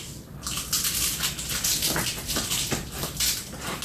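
Irregular small crunching and scraping as thawed fish are cleaned by hand, over a steady low rumble.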